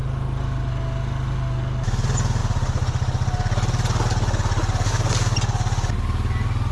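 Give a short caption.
Honda ATV engine running steadily as the four-wheeler drives along, towing a trailer, a constant low engine hum. The sound changes abruptly several times.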